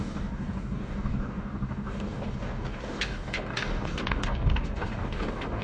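Light wind rumble with scattered small ticks and crackles from the hoisted sails and rigging stirring in the breeze.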